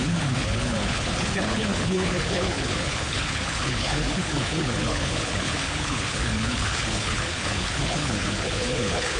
Hotest day in Paris so far in 2022 fountain, people chatting on benches in this green square, Rue Clotaire, Paris, France - Morning atmosphere on the hotest day so far in 2022
Morning atmosphere on what was forecast to be the hotest day in Paris so far in 2022. Extreme temperatures reaching 40C much earlier than usual. A small green square with fountain and people resting or chatting on bendhes. Pigeons call and cars pass.
France métropolitaine, France, 18 June, ~10:00